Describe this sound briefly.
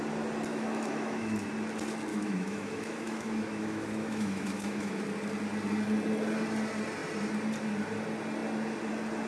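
Kirby G4 upright vacuum cleaner running steadily on carpet, its motor holding one steady hum, with scattered crunchy crackles and clicks of debris being sucked up.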